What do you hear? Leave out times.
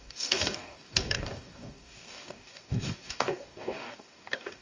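Irregular metal clanks, knocks and scrapes as an aluminium Toyota 3S-FE oil pump housing is shifted in a bench vise and a long breaker bar is fitted and worked on its tight drive-gear nut.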